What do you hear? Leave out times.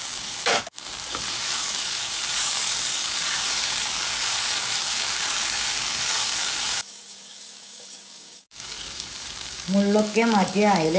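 Sliced-onion masala sizzling in a non-stick frying pan over a gas flame as it is stirred, heard in several short stretches with abrupt cuts between them. In two stretches the sizzle is much quieter, under a low hum.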